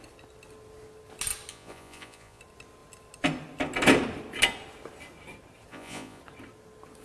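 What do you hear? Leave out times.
Metal crossbar being handled and fitted onto the calibration target frame.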